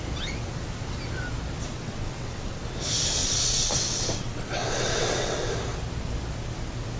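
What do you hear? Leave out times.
A person smoking a cigarette.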